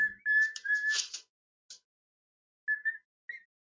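A person whistling short notes at one steady pitch: three in a row at the start, then two brief ones about three seconds in. A few sharp handling clicks come about a second in.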